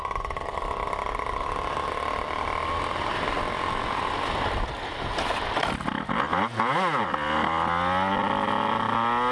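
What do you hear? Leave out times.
Two-stroke shifter kart engine, heard close up from on board.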